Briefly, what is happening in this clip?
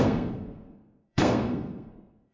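A gun being cocked with a short mechanical clatter.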